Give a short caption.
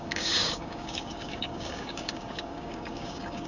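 A person chewing a mouthful of rice-bowl food, with small wet mouth clicks throughout.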